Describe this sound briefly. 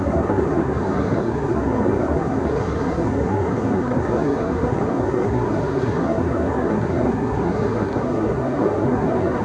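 Freight cars rolling over old bolted jointed rail at track level: a steady rumble of wheels on rail.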